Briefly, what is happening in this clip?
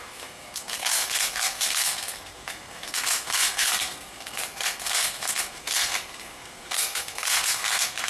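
Plastic layers of a 3x3 Rubik's cube clicking and clacking as they are turned very fast, in rapid bursts of turns broken by brief pauses.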